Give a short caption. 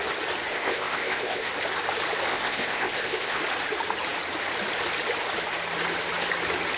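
Fast-flowing forest stream running steadily, an even rush of water with no breaks, and a faint low hum beneath it at times.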